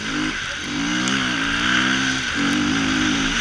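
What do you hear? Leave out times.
Dirt bike engine running hard under throttle, its pitch climbing and dropping several times as it pulls through the gears.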